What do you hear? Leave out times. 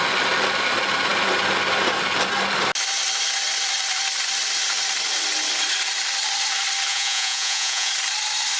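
Makita XGT PB002G 40V cordless portable bandsaw cutting through heavy quarter-inch steel strut channel at low speed with a badly worn blade. A long middle stretch is sped up and sounds higher pitched.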